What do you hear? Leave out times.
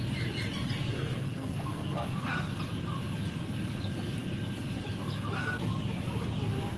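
Chef's knife slicing through boiled pork belly on a wooden cutting board, over steady background noise.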